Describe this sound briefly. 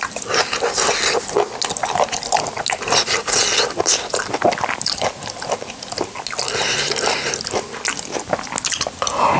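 Close-miked chewing of spicy boneless chicken feet and Chinese glass noodles: a steady run of wet, sticky mouth clicks and smacks.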